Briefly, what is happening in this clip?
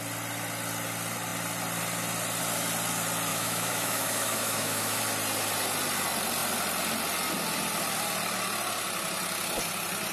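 Eicher diesel tractor engine running steadily as it hauls a heavily loaded sugarcane trailer past.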